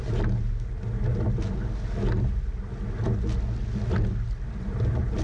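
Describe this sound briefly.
Rowing eight under way.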